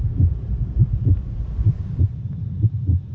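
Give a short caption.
Horror film score.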